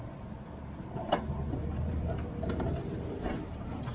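Hands handling plastic wiring connectors, with light rustling and a single sharp click a little over a second in, followed by a few small ticks.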